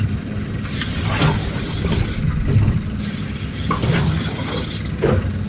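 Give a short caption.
A spinning fishing reel being wound in over the steady low hum of the boat's idling outboard motor, with a few short knocks and rattles.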